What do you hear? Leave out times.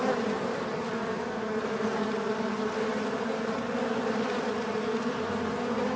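Many bees buzzing inside a beehive: a dense, steady hum, with a few faint ticks.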